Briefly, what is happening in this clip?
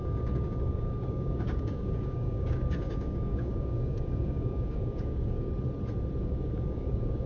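Cabin noise inside an Embraer E190 with GE CF34-10E6 turbofans, taxiing. It is a steady low rumble with a steady high-pitched engine whine.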